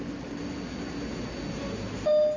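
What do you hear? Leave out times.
New York City subway train standing at an elevated platform with its doors open, its equipment humming steadily.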